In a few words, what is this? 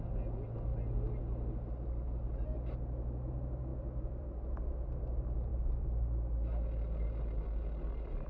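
car interior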